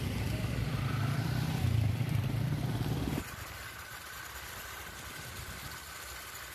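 Several motorcycles and scooters running together, a loud low engine drone. About three and a half seconds in it cuts abruptly to a much quieter steady hum of a motorcycle riding along a road.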